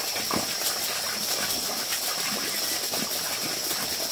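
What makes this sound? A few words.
frying eggs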